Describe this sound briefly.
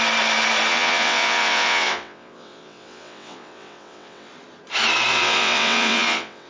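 Corded electric drill spinning an oil-pump priming tool to prime a newly installed oil pump in a small block Chevy 350. The drill runs with a steady motor whine that slowly drops in pitch.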